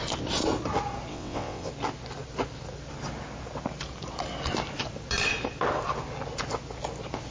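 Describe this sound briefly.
Close-up chewing and crunching of a mouthful of beef tartare bibimbap with crisp raw vegetables. A metal spoon clinks in a stainless steel bowl, with a few sharper clicks scattered through.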